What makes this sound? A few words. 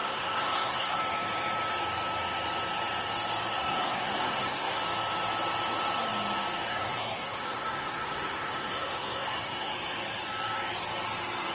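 hair dryer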